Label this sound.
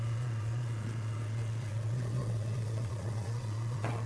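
frying pan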